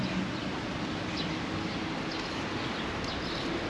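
Steady background street noise, with a few faint bird chirps.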